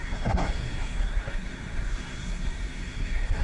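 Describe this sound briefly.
Small engine running steadily on the bowfishing boat, a constant hum with a low rumble.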